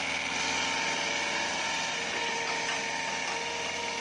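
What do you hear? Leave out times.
Hitachi Zaxis 48U mini excavator's Yanmar 4TNV88 four-cylinder diesel running steadily as the arm and bucket dig, with steady higher tones over the engine and a few light knocks.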